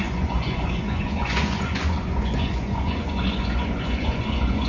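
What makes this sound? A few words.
room noise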